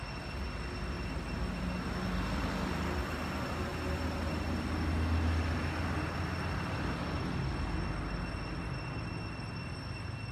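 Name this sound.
engine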